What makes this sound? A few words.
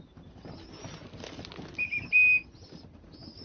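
whistle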